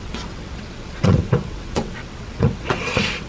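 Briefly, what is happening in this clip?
Kitchen handling sounds.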